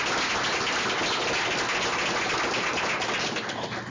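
Applause from a roomful of people clapping, thinning out and dying away near the end.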